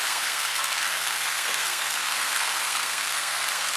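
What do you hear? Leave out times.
Mushroom masala sizzling steadily in a pan over a high flame.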